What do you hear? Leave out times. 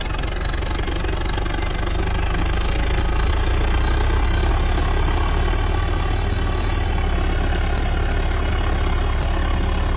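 Diesel tractor engine running steadily under heavy load as it pulls a trailer stacked high with sugarcane.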